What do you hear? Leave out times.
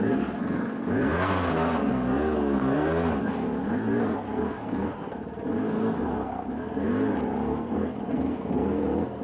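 Dirt bike engine running, its revs rising and falling over and over as the bike is ridden up a rough, rocky trail.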